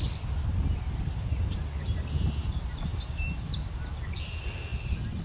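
Wind rumbling on the microphone, with marsh birds calling over it: a buzzy call three times, about two seconds apart, and a few short, high chirps.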